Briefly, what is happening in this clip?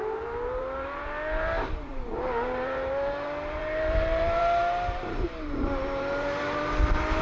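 Lamborghini Murcielago LP640 Roadster's V12 with an Fi exhaust accelerating hard past, its pitch climbing through three quick upshifts, the last with a sharp crack.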